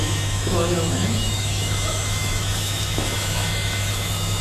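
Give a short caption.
Electric hair clippers buzzing with a steady low hum, under faint voices.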